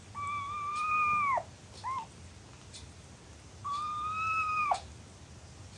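A kitten mewing: two long, high mews of about a second each, each dropping in pitch at the end, with a short chirp between them.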